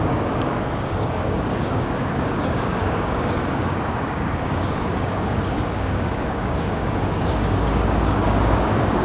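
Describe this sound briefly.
Outdoor ambient noise.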